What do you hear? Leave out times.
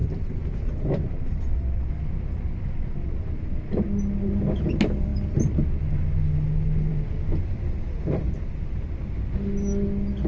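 Coach bus driving on a rain-soaked highway, heard from the driver's cab.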